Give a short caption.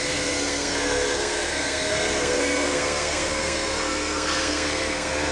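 Construction-site machinery noise.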